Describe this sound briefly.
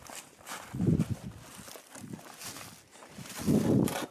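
Hand saw cutting through a piece of plywood, back-and-forth strokes rasping through the wood.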